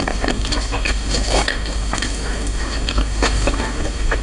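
Close-miked chewing: a person eating crunchy nacho chips, with scattered soft crunches and mouth clicks and a sharper crunch near the end.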